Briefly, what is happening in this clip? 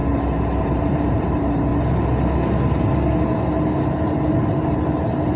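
Steady road and engine noise of a vehicle being driven along a highway in traffic.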